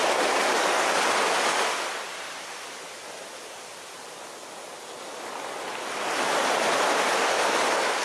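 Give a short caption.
Ocean waves breaking and washing in.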